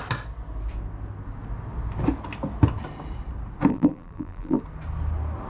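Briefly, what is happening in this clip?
Clicks and knocks of hand tools and plastic airbox parts being handled in a car's engine bay.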